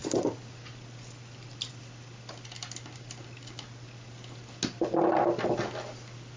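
Small clicks and knocks of hands working a screwdriver, wires and a plastic magnetic contactor on a wooden bench while wiring its coil terminals: a louder knock about half a second in and a longer clatter near the end, over a faint steady low hum.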